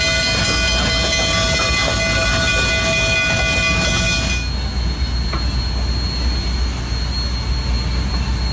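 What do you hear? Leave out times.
Durango & Silverton K-28 narrow-gauge steam locomotive No. 473 venting steam.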